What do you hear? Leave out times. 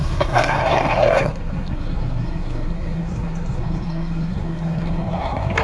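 A plastic toy armoured vehicle cracking and breaking apart under a car tyre, in several separate bursts of crunching and snapping. A car engine hums steadily underneath.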